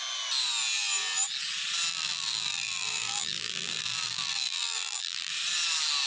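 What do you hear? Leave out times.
Angle grinder with an abrasive disc grinding a curved steel knife blade, its whine rising and falling as the disc bears on the metal.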